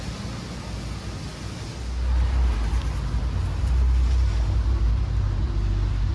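Street traffic on rain-soaked pavement: the steady hiss of tyres on wet road, with a low rumble that grows louder about two seconds in.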